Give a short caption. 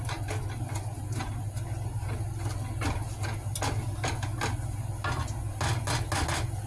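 A cooking utensil knocking and scraping against a pot as food is stirred: a string of irregular sharp clicks and knocks over a steady low hum.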